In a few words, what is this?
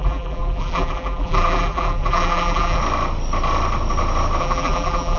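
bus engine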